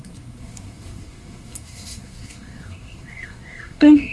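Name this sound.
handling noise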